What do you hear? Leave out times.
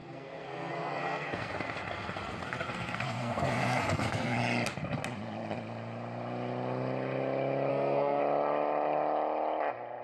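Rally car engine at full throttle, revs climbing and dropping in steps with quick gear changes, in two loud spells.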